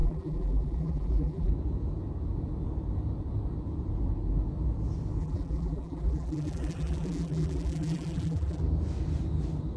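Low, steady rumble inside a stationary car waiting at a crossing, with a hiss that swells for about two seconds around six and a half seconds in.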